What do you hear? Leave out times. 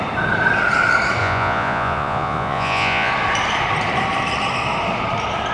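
Go-karts driving around an indoor track, their motors whining up and down, echoing in a large hall.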